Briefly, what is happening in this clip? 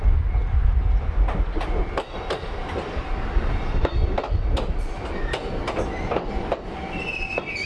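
Ichibata Electric Railway electric train running through the station: wheels clicking over rail joints and points against a low rumble.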